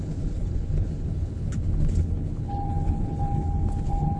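Toyota Innova Hycross lane departure alert sounding over steady cabin road rumble: a little over halfway through, a high steady beep starts, repeating in long pulses with tiny gaps, warning that the car is drifting out of its lane.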